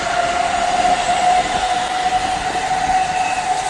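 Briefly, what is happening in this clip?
Hamburg S-Bahn electric multiple unit moving along the platform track, its traction motors giving a steady high whine that creeps slightly upward in pitch as the train gathers speed, over a low rumble of wheels on rail.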